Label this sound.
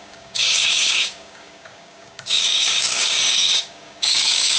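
spray can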